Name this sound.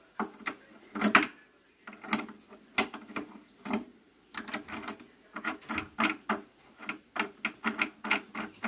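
hand tools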